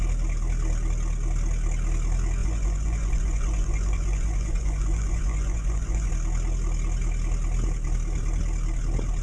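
Sterndrive boat engine idling steadily on a garden-hose flush attachment, its Volvo Penta SX-M outdrive just filled with gear oil, with cooling water splashing out around the drive.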